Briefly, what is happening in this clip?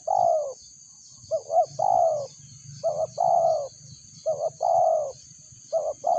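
Spotted dove cooing.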